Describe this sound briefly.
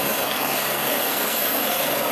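Bell 407 helicopter's turbine engine and main rotor running steadily.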